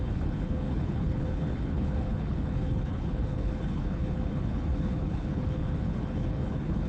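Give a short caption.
Steady low rumble of a car driving, heard from inside the cabin, with a faint steady hum above it and no change in speed.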